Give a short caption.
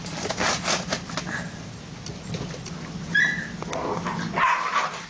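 Young shepherd/malamute puppies yipping and barking in short single calls.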